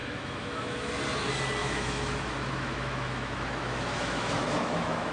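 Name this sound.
vehicle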